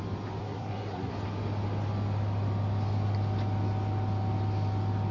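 A steady low mechanical hum of a shop's room tone, with a faint steady whine above it from about half a second in.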